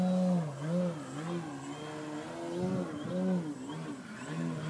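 Hacker A60 electric motor spinning a 21x10 Xoar propeller on a 3DHS 74-inch Edge RC aerobatic plane, a buzzing drone whose pitch rises and falls several times as the throttle is worked.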